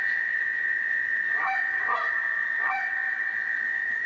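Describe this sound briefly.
Recorded Canada goose call honks played back: short clucks and honks with a sharp break in pitch, in irregular pairs and clusters, as if two geese were calling.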